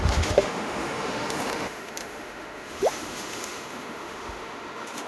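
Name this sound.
fish splash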